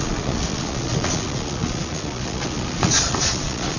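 Scattered brief slaps and scuffs of barefoot sparring, gloved strikes and feet moving on the mat, over a steady background noise. The sharpest pair comes about three seconds in.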